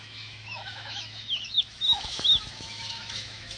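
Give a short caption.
Newly hatched turkey poults peeping.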